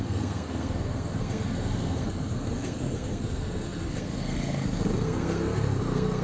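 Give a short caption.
Bajaj Pulsar NS 125's single-cylinder engine running on the move under wind and road rush.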